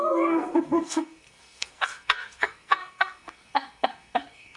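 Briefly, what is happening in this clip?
Shiba Inu howling: three long howls, each starting high and sliding down in pitch.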